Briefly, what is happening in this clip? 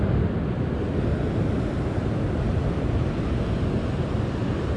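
Ocean surf breaking and washing over a rock ledge: a steady rushing of whitewater.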